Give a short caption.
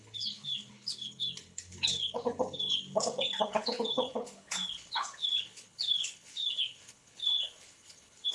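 Chickens calling.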